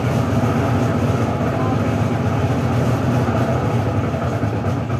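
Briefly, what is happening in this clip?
Cabin ride noise of a ZiU-682G trolleybus in motion.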